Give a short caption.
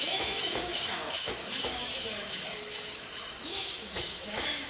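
E7/W7 series Shinkansen train running slowly along the platform track: a steady rush of wheels on rail with some wheel squeal.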